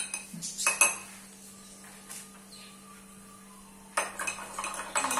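A spoon clinking against the inside of a glass tumbler as liquid is stirred: quick repeated taps for about a second and a half, a pause, then more quick taps from about four seconds in.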